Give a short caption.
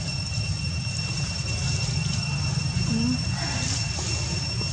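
Steady outdoor background: a constant high-pitched whine over a low rumble.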